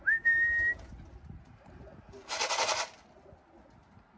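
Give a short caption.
A person whistling to call racing pigeons in to the loft: three short, high whistle notes, the first wavering, the others held steady.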